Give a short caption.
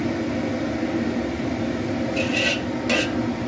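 A metal spatula clinks and scrapes against a ceramic plate a few times as food is served onto it, over a loud, steady whirring hum.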